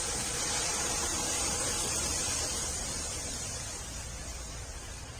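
Hot milk poured in a steady stream into a pan of hot ghee and fried dry fruits, splashing and hissing as it hits the fat. The hiss comes in suddenly and is loudest at the start, then slowly dies down as the pan fills.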